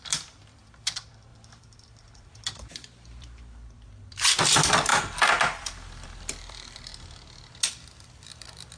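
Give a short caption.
Two Beyblade spinning tops clashing in a red plastic stadium: sharp, irregular clacks as they strike each other and the walls.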